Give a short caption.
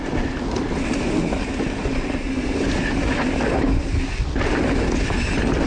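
Mountain bike descending a downhill trail: tyres rumbling over the ground and the bike rattling, with many short knocks from bumps.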